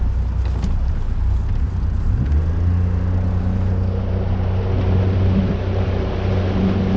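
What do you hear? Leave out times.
A small boat's outboard motor running.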